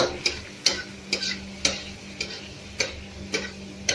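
Metal spatula clicking against a steel frying pan about twice a second while stirring onion and garlic sautéing in oil, over a steady low hum.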